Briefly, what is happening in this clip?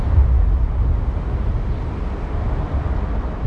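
Outdoor residential-street background.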